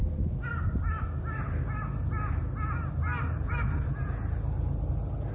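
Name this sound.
crow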